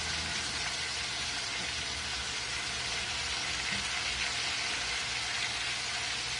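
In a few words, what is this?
frying pork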